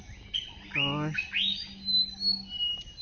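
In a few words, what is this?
footsteps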